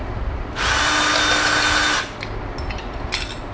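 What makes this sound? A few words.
cordless drill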